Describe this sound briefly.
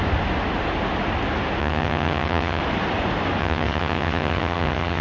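Heavy rain falling steadily on a shed roof, a continuous even hiss, mixed with the rush of a large electric fan's wind; a low hum swells and fades a few times.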